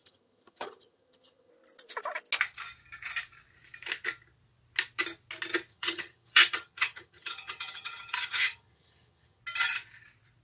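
Tin snips cutting through the thin tinplate of an Altoids tin: a string of irregular snips and metallic clinks as the back panel is cut out.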